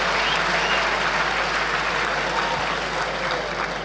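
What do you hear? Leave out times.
A large audience applauding.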